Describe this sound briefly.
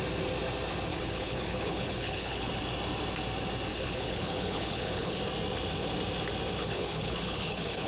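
Hardinge HLV-EM tool room lathe running steadily under power: an even hum from the motor and spindle drive with a faint high whine.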